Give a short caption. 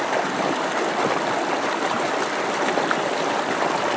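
Shallow river running over gravel and stones.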